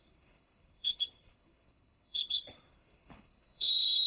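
A whistle blown in pairs of short blasts about every second and a half, then one long, loud blast near the end. These are rope-lowering signals: the short whistles tell the rope handler to let the rope out slowly, and the long, loud blast tells him to stop.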